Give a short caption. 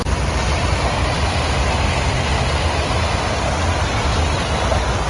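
Steady outdoor wash of noise: fountain jets of water splashing into a pool, blended with the low rumble of road traffic.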